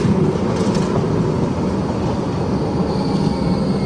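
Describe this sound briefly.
Low-floor electric tram (VGF S-Wagen, Bombardier Flexity Swift) passing close by on the loop track, its wheels running on the rails.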